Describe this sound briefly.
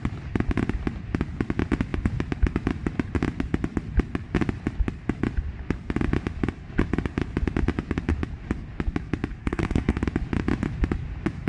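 Aerial fireworks display.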